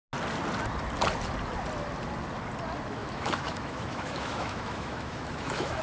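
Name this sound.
wind and birds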